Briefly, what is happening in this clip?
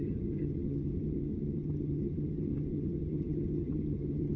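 Steady, loud, deep rumble of an airliner's jet engines and rushing air, heard from inside the passenger cabin.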